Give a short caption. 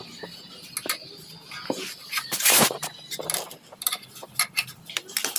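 A screwdriver clicking and scraping against the metal end cap of a chrome motorcycle silencer in short, irregular taps.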